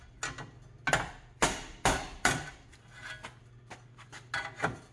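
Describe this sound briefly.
Hammer striking a screwdriver used as a punch against the steel bushing shell and staked lip of a truck lower control arm: dozens of sharp metallic taps in irregular bursts. This is tapping in the factory stakes and around the edge of the shell to work it loose from the arm.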